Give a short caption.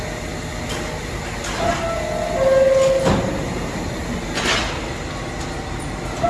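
New York City Subway train moving along the express track in a station: a steady rumble with scattered sharp clacks of wheels over rail joints.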